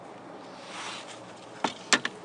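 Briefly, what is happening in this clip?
Handling noise in a small fishing boat: scattered knocks, clicks and scrapes as the camera and gear are moved about, over a steady low hum.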